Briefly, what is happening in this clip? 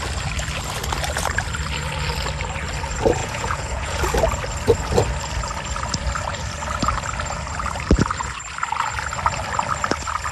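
Floodwater gurgling and trickling as it drains down a whirlpool into a street drain, with occasional sharp clicks.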